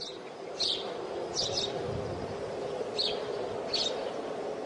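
Birds chirping: short high calls about once a second over a faint, steady background noise.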